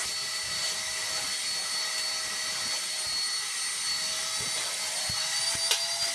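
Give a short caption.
Cheap ash vacuum cleaner running with a steady high whine while picking up rubbish off the carpet through a long pipe and crevice tool, with scattered sharp clicks.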